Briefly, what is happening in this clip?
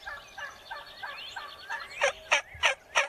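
Wild turkeys calling.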